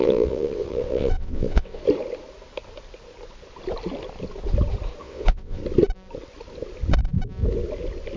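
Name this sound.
underwater water noise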